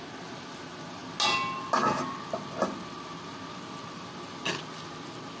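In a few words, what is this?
cooking pan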